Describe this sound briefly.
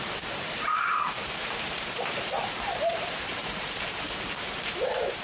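Heavy rain falling on wet pavement and a parked car, a steady hiss.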